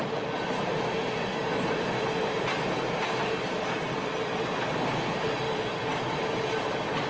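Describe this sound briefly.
Norfolk Southern freight train of tank cars passing at speed: the steady rumble and clatter of steel wheels on the rails, with a steady tone running through it.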